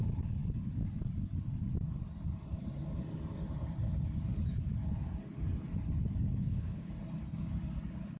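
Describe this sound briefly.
Exhaust of a Subaru Impreza GH2's 1.5-litre boxer four heard at the tailpipe through the stock muffler, an uneven low rumble.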